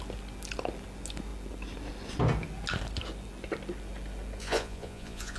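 Close-up chewing and wet lip smacks of soft food, mashed potatoes and chicken in creamy sauce. Scattered short clicks and smacks, the loudest about two and a half seconds in.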